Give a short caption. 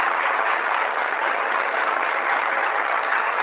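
A large audience in a hall applauding.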